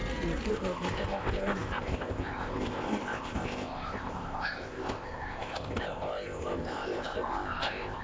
Reading, Primary school.
End of school day. Parents and children in playground.
Reading, UK, 4 March